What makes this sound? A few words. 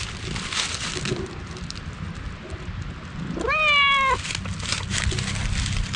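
cat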